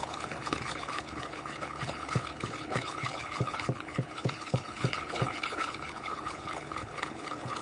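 Metal spoon whipping instant coffee, sugar and hot water in a plastic bowl, beating it toward a cream: a quick, regular run of spoon taps and scrapes, about three strokes a second. A steady hum runs underneath.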